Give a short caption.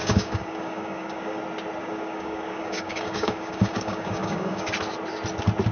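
Scattered light clicks and knocks from hands and tools working on an electric mountain bike, over a steady hum.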